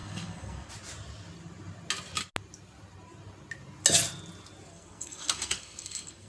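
Stainless-steel utensils and a mixer-grinder jar clinking and scraping as soaked rice is tipped and scooped into the jar. There are a few short, sharp metallic clinks, the loudest about halfway through.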